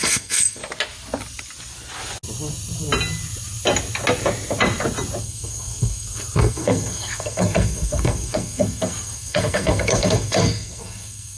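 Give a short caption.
Car-suspension workshop work as coilover struts are fitted.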